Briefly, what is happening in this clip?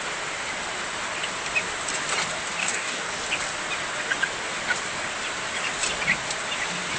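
A pen of young broiler chicks, about three weeks old, giving scattered short high peeps and chirps over a steady background hiss.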